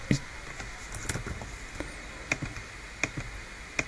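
A few sharp computer input clicks as letters are typed, about six spaced irregularly with pauses between them.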